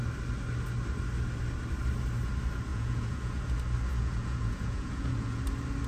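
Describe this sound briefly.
Steady low rumble of a moving vehicle, running evenly without a break.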